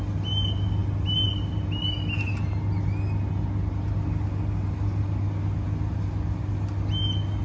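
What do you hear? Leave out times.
A steady low mechanical hum.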